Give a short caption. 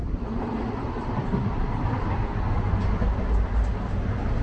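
Steady rumble and rattle of an Indian Railways sleeper-class coach running along the track, heard from inside the coach.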